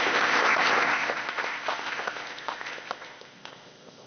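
Audience applause that is loudest at first, then dies away over about three seconds into a few scattered claps.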